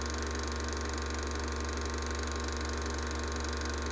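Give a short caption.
Steady mechanical whir and hum of a 16mm cine projector running, with no change in pitch or level.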